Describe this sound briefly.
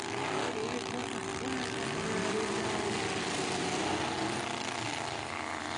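Demolition-derby pickup truck engines revving, their pitch sweeping up and falling back again and again, over a loud steady din.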